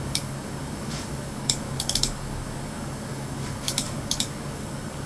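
Computer mouse clicking faintly and irregularly, a dozen or so sharp clicks, some in quick pairs, over a low steady hum.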